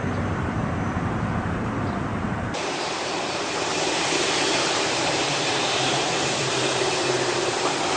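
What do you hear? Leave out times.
Steady wind noise on the microphone in open country, a low rumbling rush.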